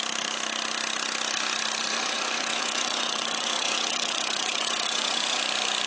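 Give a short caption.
Small International Harvester garden tractor engine running hard under load as it drags a weight sled in a stock-class tractor pull. The engine note stays loud and steady, wavering slightly in pitch.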